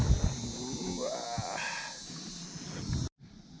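Water and kayak-hull noise as a kayak comes ashore, with a short wavering wordless groan from a man in the middle. The sound cuts off suddenly near the end.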